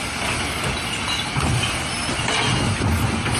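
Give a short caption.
Automated side-loader garbage truck's diesel engine approaching and idling at the curb.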